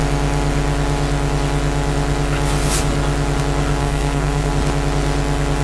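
Steady electrical mains hum, a buzz made of many even tones, with one short tick about two and a half seconds in.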